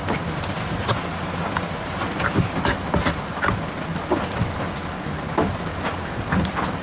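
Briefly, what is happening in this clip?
A spoon stirring a thick dal and leaf curry in a black clay pot.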